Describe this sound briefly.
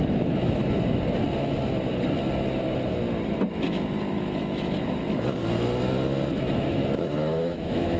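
Go-kart engine running under load as the kart is driven. Its pitch climbs again and again, and each climb breaks off in a sudden drop before the next one.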